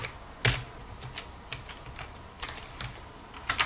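Computer keyboard keys tapped one at a time, faint and irregularly spaced, about eight clicks in all with a close pair near the end.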